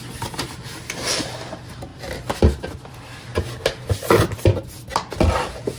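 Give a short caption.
A cardboard product box being handled and opened: it is slid out of its paper sleeve and its lid is lifted, with scattered knocks and taps of the box against a wooden table and rustling of cardboard and paper.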